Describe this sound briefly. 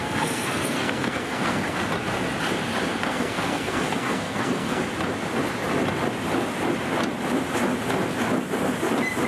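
Loose-coupled freight wagons clattering past, their wheels clicking rapidly over the rail joints.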